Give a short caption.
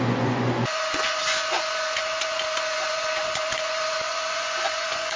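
Trays of frozen food being loaded onto the shelves of a Harvest Right freeze dryer's chamber: a series of short clicks and knocks over a steady machine hum with a thin whine.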